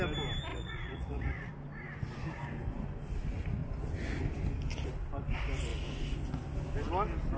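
A man's voice exclaiming, then other voices, with a few harsh bird calls like crows cawing and a steady low hum.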